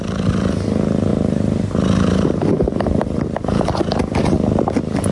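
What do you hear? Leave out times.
Domestic cat purring loudly right at the microphone, in a steady rumble that swells and eases with each breath, with scattered clicks.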